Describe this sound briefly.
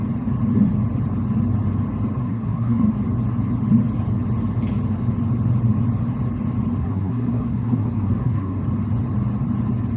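Steady low hum of a ship's machinery heard on the bridge while under way.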